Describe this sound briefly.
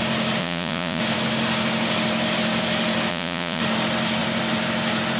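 Massey Ferguson 9500 Smart tractor's diesel engine running while the tractor pulls a clay mixer.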